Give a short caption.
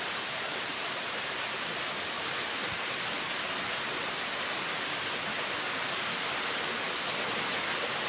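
Waterfall: a steady, even rush of falling water, unchanging throughout.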